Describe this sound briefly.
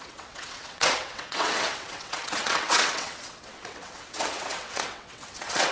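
Foam packing peanuts and plastic wrap rustling and crunching as flat wooden kit parts are dug out of a packed box, in irregular bursts with a few sharper clacks.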